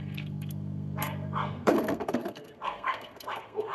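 Loosened steel lug nuts clinking as they are spun off a dual rear wheel by hand, with a loud metallic clatter a little under two seconds in. A steady hum cuts off just before the clatter, and a dog barks on and off.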